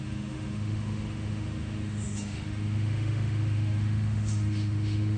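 Outdoor ambience: a steady low mechanical hum that grows louder about two and a half seconds in, with a few short, high, falling bird chirps, the first about one and a half seconds in and more near the end.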